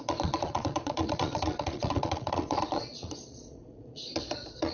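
Metal knife stirring melted butter in a plastic shaker cup, clicking rapidly against the cup's wall about six or seven times a second. The stirring stops about three seconds in, followed by a couple of single knocks near the end.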